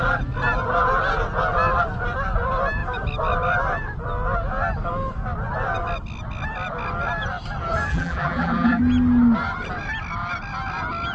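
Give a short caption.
A large flock of Canada geese honking, many calls overlapping in a continuous clamour as the birds come in low to land.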